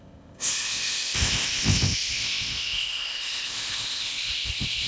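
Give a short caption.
Compressed-air blow gun blasting air over a disassembled carburetor to blow off carb cleaner and water.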